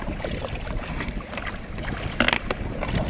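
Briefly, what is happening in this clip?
Water sloshing and slapping against a kayak, with wind buffeting the microphone and frequent short, irregular knocks.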